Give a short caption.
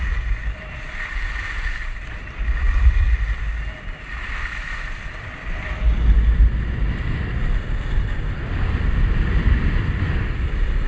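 Wind buffeting a GoPro's microphone during a downhill ski run, a low rumble that swells and fades, over the steady hiss and scrape of skis on packed snow.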